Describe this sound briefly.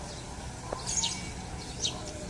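Small birds chirping in short high notes over a steady low rumble.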